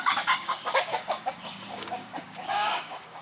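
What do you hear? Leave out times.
A hen clucking.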